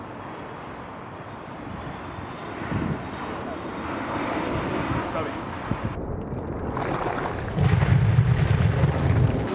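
A steady rushing background noise, then, near the end, ice water poured from two metal buckets splashing over two people and onto the roof in a loud, dense rush.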